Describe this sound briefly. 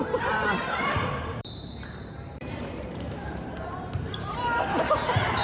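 Sounds of a volleyball game in a gymnasium.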